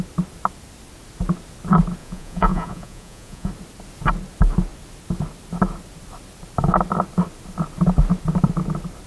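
Footsteps on wooden boardwalk planks: irregular short knocks, a few a second, coming thicker about six and a half seconds in.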